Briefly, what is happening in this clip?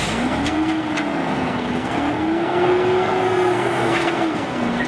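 Diesel engine of an automated side-loader garbage truck revving up and down again and again as the hydraulic arm works, with a steady stretch of running between the cycles. A few sharp clanks and hisses from the arm, the cart and the brakes.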